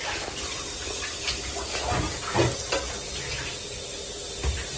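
Water pouring from a stainless steel kettle into a pot of gravy and vegetables on the stove, with a few scattered knocks against the pot.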